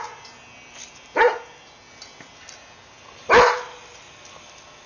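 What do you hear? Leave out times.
Large curly-coated dog barking: about nine single sharp barks at uneven intervals, some in quick pairs.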